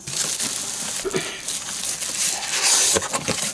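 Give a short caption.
Plastic packaging bag crinkling and cardboard box flaps rustling and scraping as hands work a boxed grill loose.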